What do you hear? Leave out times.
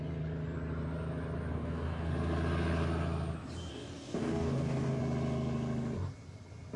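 The Cummins ISX diesel engine of an International ProStar truck runs under load.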